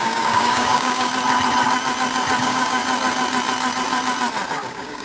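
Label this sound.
mixer grinder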